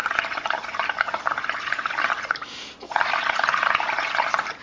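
Blowing through a plastic drinking straw into a bowl of tempera paint mixed with soapy bubble solution: a rapid, bubbling gurgle as the foam builds, in two long breaths with a short pause about three seconds in.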